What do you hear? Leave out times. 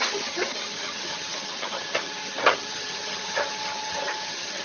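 A steady hiss broken by scattered sharp knocks and clicks as thin wooden slats are handled.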